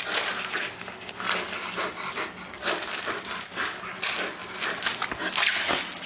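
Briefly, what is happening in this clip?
Bull terrier playing on a tiled floor: quick noisy breaths and snuffles mixed with its claws clicking and scrabbling on the tiles, in a dense irregular run of short sharp sounds.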